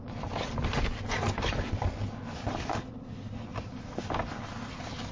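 Paper chart pages being turned and handled: a run of short paper rustles, with one sharp click a little over two and a half seconds in.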